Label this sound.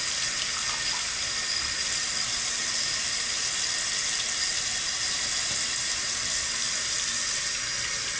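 water tap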